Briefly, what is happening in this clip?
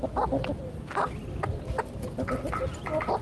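Domestic hens clucking: a run of short, irregular clucks.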